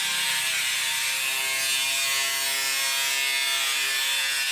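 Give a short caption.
Sandpaper rubbed by hand over dried body filler on a car body panel, a continuous scratchy rubbing, over a steady mechanical hum whose pitch shifts a few times.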